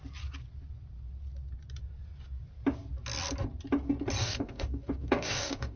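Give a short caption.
Hand tools working on a package unit's wiring.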